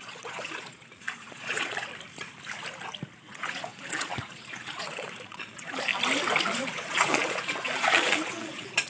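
Shallow floodwater sloshing and trickling, with uneven splashes as someone wades through it; a few sharp ticks come near the end.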